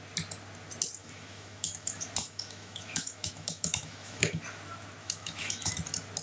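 Typing on a computer keyboard: quick, uneven runs of key clicks with short pauses between them.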